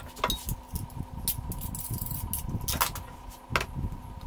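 Handling noise on a workbench: crinkling aluminium foil and several sharp clicks and taps as a foil-wrapped handle piece and a meat cleaver are picked up and set down, over a faint steady hum.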